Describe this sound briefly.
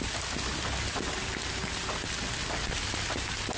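Steady rain falling, with many close drops landing as scattered sharp ticks over an even hiss and a low rumble underneath.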